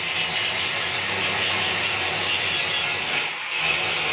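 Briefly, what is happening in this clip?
A woodworking power tool runs continuously as a steady hiss, with a few short breaks.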